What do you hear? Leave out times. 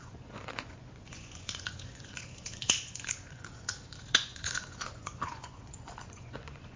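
Crack-Ups popping candy crackling and popping in the mouth: many sharp, irregular pops scattered throughout, with some chewing and mouth sounds.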